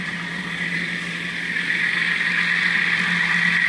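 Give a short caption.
Diesel engine sound played from the onboard sound decoder and tiny speaker of an N scale Alco FPA-4 locomotive: a thin, steady engine drone.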